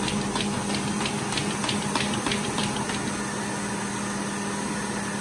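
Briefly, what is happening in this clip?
Baum Ultrafold XLT air-feed paper folder running with its vacuum pump on.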